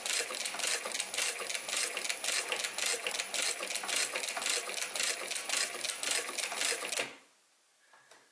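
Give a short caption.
Adler 267 industrial walking-foot sewing machine stitching steadily, a rapid, even clatter of needle bar, feed and rotary hook.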